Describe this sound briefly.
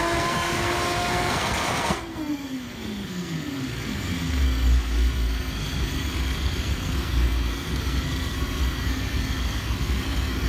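Lotus Exige's supercharged V6 making a full-throttle run on a chassis dyno.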